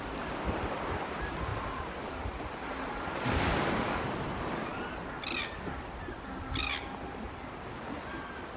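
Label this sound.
bird calls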